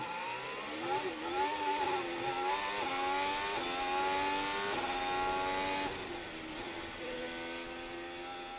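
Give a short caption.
Onboard sound of a Ferrari Formula 1 car's turbocharged V6 running hard on a wet track. The revs climb and drop back at each gear change.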